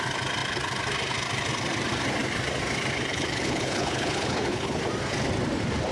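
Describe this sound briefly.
Diesel-hauled passenger train passing close by.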